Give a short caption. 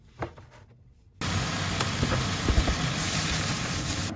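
A knife cutting through a block of fried tofu gives a few soft knocks on the cutting board.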